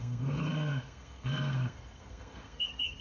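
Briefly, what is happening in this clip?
Ducklings peeping.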